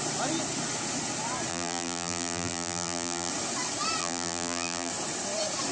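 Tube well water gushing from its outlet pipe into a concrete tank: a steady, loud rush of falling water that starts abruptly.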